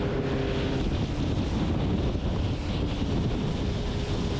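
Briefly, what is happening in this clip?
Boat under way: a steady, loud rush of engine, water along the hull, and wind noise on the microphone.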